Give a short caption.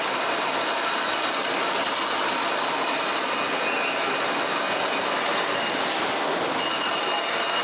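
Steady mechanical din of a tracked hydraulic excavator's diesel engine and hydraulics working as it loads soil into a dump truck, with faint high-pitched whines coming and going.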